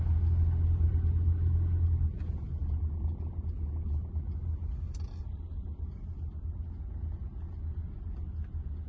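Low, steady rumble of a car driving, heard from inside the cabin; it drops noticeably in level about two seconds in.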